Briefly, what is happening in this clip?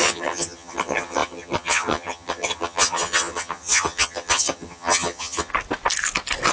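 Close-miked crunching and chewing of a crumb-coated fried chicken cutlet.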